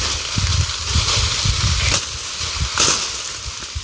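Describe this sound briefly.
Cut weeds and brush burning, crackling over a steady hiss, with sharp pops at irregular gaps.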